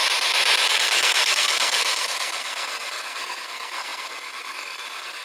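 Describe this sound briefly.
Spirit box sweeping through radio stations: a steady wash of radio static.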